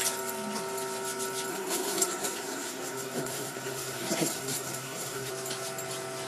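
Hands rubbing in alcohol hand rub gel, with soft moist rubbing, small squeaks and light clicks, over a steady machine hum with several tones.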